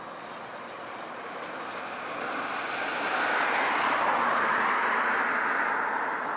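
A vehicle's rushing pass-by noise swells to a peak about three and a half to five and a half seconds in and then eases off, over a steadier rumble from a receding passenger train.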